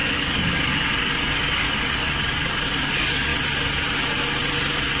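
Vehicle engine idling steadily, a constant low hum under a hiss.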